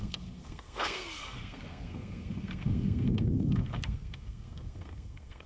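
Wind rumbling on the microphone out on a boat on open water, loudest about two and a half to three and a half seconds in. A steady low hum fades out about half a second in, and a short swish falling in pitch comes just after it.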